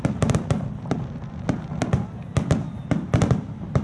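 Finale barrage of aerial firework shells bursting, many sharp bangs in quick succession over a low rumble.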